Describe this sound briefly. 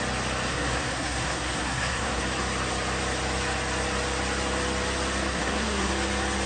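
A 2009 Chevrolet Malibu Hybrid's 2.4-litre four-cylinder engine running steadily at fast idle.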